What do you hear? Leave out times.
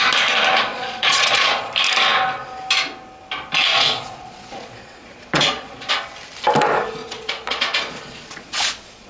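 A run of separate metal clinks and knocks, several ringing briefly, from a 7/8-inch deep socket wrench tightening the terminal nuts of an electric boil-kettle heating element.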